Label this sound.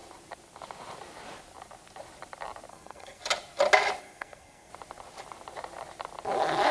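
voices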